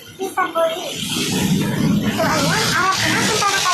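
A voice speaking over loud street noise. The rushing noise swells up about a second in and stays loud.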